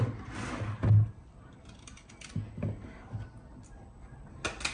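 Kitchen handling sounds during fruit preparation: a soft rustle, a sharp knock about a second in, then light scattered clicks and taps, with a quick double tap near the end.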